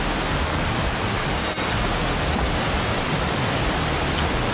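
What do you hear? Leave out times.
Steady, even rush of falling water from the Amadaki waterfall, with a few faint clicks.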